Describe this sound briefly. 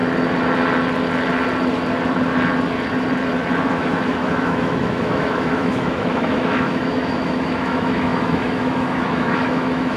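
Steady drone of idling vehicle engines, a constant hum that holds the same pitch throughout.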